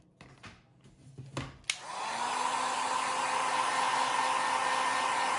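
Handheld heat gun switched on with a click about one and a half seconds in, then blowing steadily with a constant hum while it heats vinyl wrap on a rifle grip.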